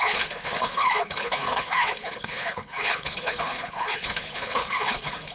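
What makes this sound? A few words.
hand pump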